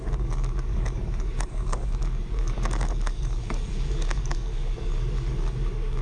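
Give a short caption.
Steady wind and road rumble on a camera riding on a moving bicycle, with many irregular clicks and knocks over it.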